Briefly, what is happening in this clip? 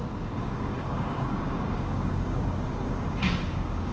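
Steady low rumble of vehicle engines and road traffic.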